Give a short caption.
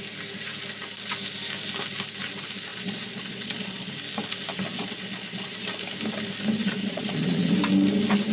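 Ground meat and onions sizzling in a nonstick wok, with scattered clicks and knocks of a plastic spatula stirring and of sliced hotdogs and mushrooms being dropped in.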